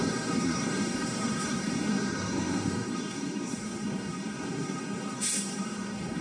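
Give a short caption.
A slow line of tow trucks passing, engines running.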